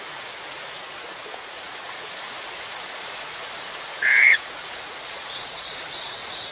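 Panamanian golden frog giving one short, quiet pulsed call about four seconds in, over the steady rush of stream water. A thin, steady high tone comes in about a second later.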